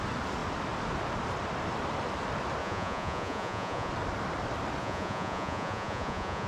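Steady rushing of the Shumak, a fast mountain river, flowing over rocks.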